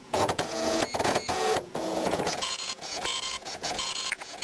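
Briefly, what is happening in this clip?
Citizen GSX-190 9-pin dot matrix printer starting up.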